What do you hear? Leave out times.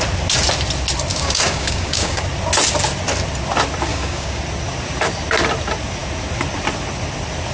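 Hollow knocks and clatters of bamboo poles and cut bamboo pieces being set down and stacked on one another, coming irregularly with a few louder knocks among softer ones.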